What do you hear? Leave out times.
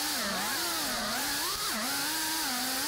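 FPV quadcopter's brushless motors whining loudly, the pitch wavering up and down constantly as throttle changes, on a quad flying with an unstable PID tune. The whine drops away briefly a few times.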